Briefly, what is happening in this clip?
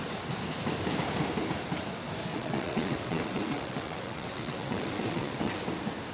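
São Paulo Metro Line 3 electric train running past.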